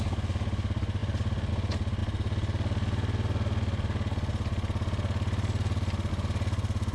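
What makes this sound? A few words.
ATV engine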